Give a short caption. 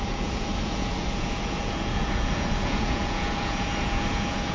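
Steady drone of jet aircraft and ground equipment on an airport apron, with a constant whine.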